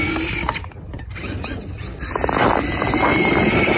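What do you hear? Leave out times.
Traxxas E-Revo 2.0 RC truck's electric motor and drivetrain whining as it drives across snow.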